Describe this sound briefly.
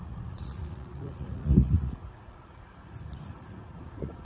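Daiwa Exist spinning reel's drag giving line in short, high-pitched buzzes as a hooked fish pulls, over a steady rumble of wind on the microphone.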